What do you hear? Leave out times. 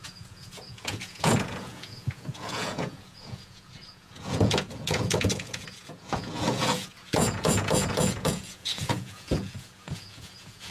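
Handling noises while a dead rat is offered on metal feeding tongs: scattered clicks, knocks and rustles over a steady low hum.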